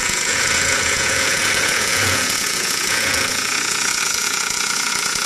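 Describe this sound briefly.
Robotic MIG welding arc on thin mild-steel radiator tubing, fed by an Aotai spatter-free welding power source, crackling steadily as the torch travels along the seam.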